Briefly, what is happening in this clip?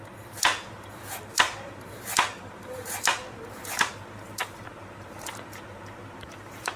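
Meat cleaver chopping a raw carrot into slices on a cutting board.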